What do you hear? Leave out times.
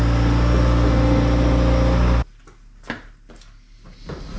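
Compact track loader's diesel engine idling steadily.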